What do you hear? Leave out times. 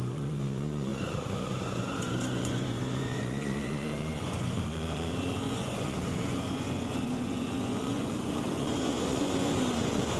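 Motorcycle engine pulling through the gears under wind rush.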